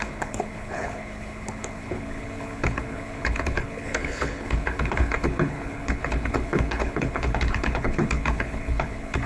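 Typing on a computer keyboard: a few scattered keystrokes at first, then a quick run of soft key clicks from about two and a half seconds in.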